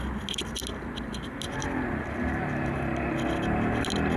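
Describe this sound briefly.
A motor vehicle passing by.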